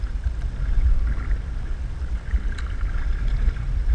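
Canoe paddles dipping and pulling through the water, with water swishing along the hull and a steady low rumble of wind on the microphone.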